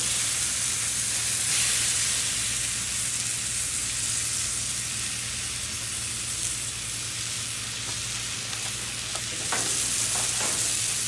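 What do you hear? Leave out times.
Steaks sizzling on a hot Blackstone flat-top griddle: a steady frying hiss.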